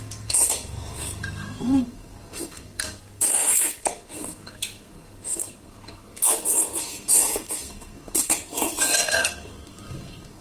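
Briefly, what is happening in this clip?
Eating sounds: chewy noodles slurped up from a soup bowl in a string of short, loud bursts, with a metal spoon and chopsticks clinking and scraping against a glass bowl in between.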